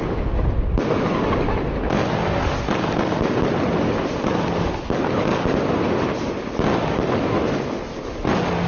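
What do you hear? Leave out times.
Fireworks going off in a dense, continuous crackle. Many sharp bangs are scattered through it, and several stand out louder than the rest.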